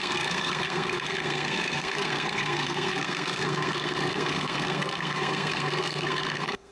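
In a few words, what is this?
food processor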